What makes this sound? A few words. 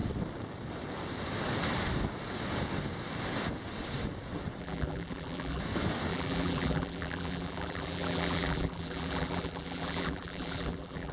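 ocean waves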